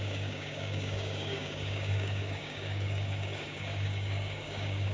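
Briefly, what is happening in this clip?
Electric sandwich maker heating a sandwich.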